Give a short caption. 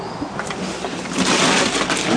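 Small birds chirping in short, quick calls over a steady outdoor hush.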